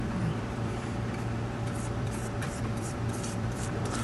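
Paintbrush bristles stroking sealer onto a carved poplar board: a run of quick, soft scratchy strokes in the second half, over a steady low hum.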